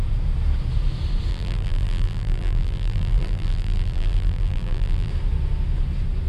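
Wind buffeting the microphone, a steady low rumble that rises and falls, over a faint rush of water.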